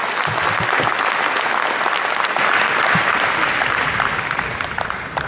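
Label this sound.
audience applause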